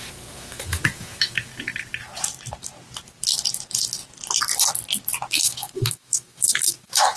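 Plastic piping bag crinkling and crackling as it is squeezed and wrung by hand, its glittery filling squishing out. A few faint clicks come first, then a quick run of crinkles from a few seconds in until near the end.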